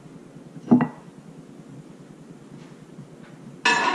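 A sharp glass clink with a short ring about a second in, then a louder clatter of knocks near the end as the microwave is handled.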